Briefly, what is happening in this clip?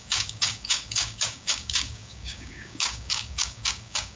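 A 3D-printed plastic mechanical counter clicking as its shaft is turned by hand.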